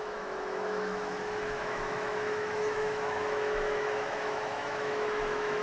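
Vacuum cleaner running steadily over carpet: an even rushing of air and a steady motor whine, with no change in pitch or level.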